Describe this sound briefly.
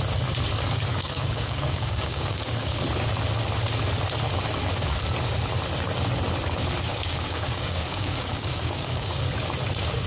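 Breaded risoles deep-frying in hot oil in a wok.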